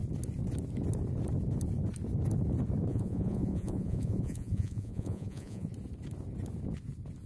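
Wind buffeting the microphone: a loud, steady low rumble, with many faint irregular clicks and ticks over it.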